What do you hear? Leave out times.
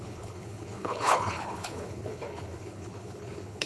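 Spatula stirring chunks of chicken in a thick masala in a pot: a few soft, wet scraping swishes.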